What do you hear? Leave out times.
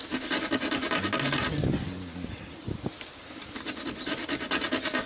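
A tiny wooden model-ship part being hand-sanded to take its corners off, in two spells of quick rasping strokes.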